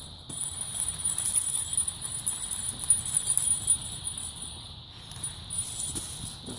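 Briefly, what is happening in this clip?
Kittens playing close to the microphone: light scuffling and a few soft taps.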